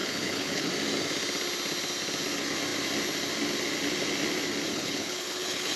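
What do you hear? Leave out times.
Mondial Prática Duo Black stand mixer running steadily, its twin beaters whipping cold egg whites into foam in the bowl.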